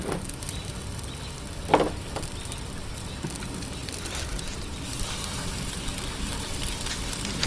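Breaded trout pieces frying in hot oil in a pan on a camp stove: a steady sizzle with small crackles and pops.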